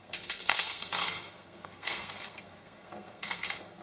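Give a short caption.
Dry squid ink spaghetti being snapped and dropped onto a ceramic plate: several sharp cracks and short rattling clatters of the stiff sticks against the plate.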